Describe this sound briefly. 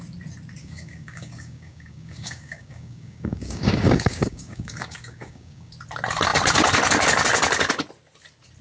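A dog licking and chewing the last of its food out of a bowl.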